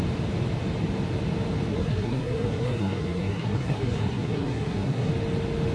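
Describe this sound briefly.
Steady cabin noise of an Airbus A320 airliner on descent: the even drone of its engines and the air rushing past the fuselage, with a steady hum running through it.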